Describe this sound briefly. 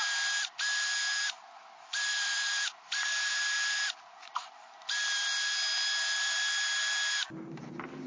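Cordless drill spinning a wire wheel brush to scrub rust off bolts, run in about six short bursts of a steady high whine, the last one the longest. Quieter handling rustle follows.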